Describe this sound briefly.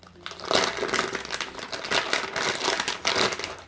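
Clear plastic packaging bag crinkling as it is pulled off a silicone pop-it fidget toy.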